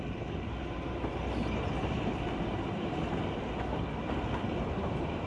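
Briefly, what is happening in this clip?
Kalka–Shimla narrow-gauge toy train running, heard from aboard: the coaches rumble steadily with many small clicks and knocks of the wheels over the track.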